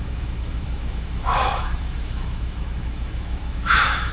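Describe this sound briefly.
A man's hard breaths while doing weighted squats.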